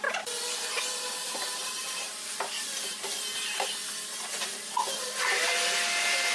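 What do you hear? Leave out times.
Wooden drawers sliding in and out on metal drawer slides, with knocks and clicks as they are pushed shut.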